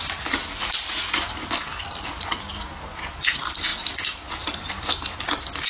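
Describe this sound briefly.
Close-miked chewing of a mouthful of braised pork: soft wet mouth sounds with many small clicks and lip smacks.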